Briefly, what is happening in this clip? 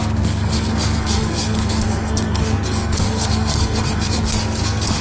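Wire whisk beating a pale, runny mixture in a pot, with quick, regular scraping strokes of the whisk against the pot.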